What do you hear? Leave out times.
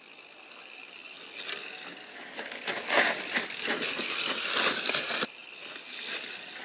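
Mountain bike ridden on a dirt trail.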